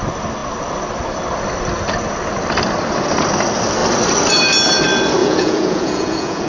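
A 5-inch gauge battery-electric model Sydney tramcar running along the track and passing close by. Its wheels click a few times as it nears, and it grows louder as it passes, with a brief high ringing whine about four and a half seconds in and a lower hum as it moves away.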